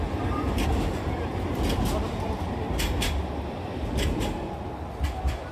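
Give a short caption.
A street tram running past close by on its rails.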